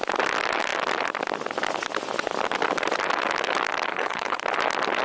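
Wind rushing over the microphone in paraglider flight: a steady, gusty rush with a brief dip in loudness just after the start.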